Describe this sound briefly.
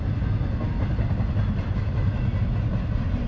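CSX double-stack intermodal train's container well cars rolling past: a steady, unbroken rumble of steel wheels on the rails.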